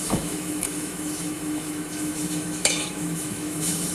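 Steady hum and hiss of kitchen ventilation under the small sounds of a kitchen knife working a pumpkin: a dull knock about a third of a second in, and a sharp knife-on-board clack near the three-second mark, the loudest sound.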